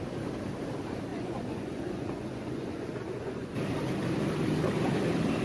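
Steady street background noise with a traffic rumble and no distinct events. It changes abruptly about three and a half seconds in to a slightly louder, busier din.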